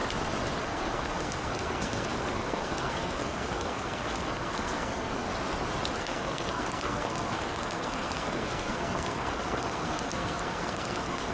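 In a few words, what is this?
hiss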